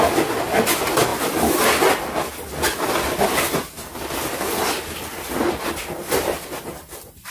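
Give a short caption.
Latex balloons squeaking and rubbing against each other as a cluster is pressed and twisted onto a metal balloon hoop. The squeaks come irregularly.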